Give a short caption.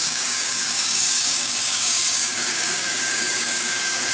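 Bandsaw running and cutting through a wooden board, a steady high whine throughout.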